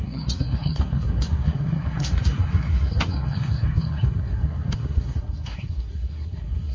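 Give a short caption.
A small motor scooter's engine running slowly.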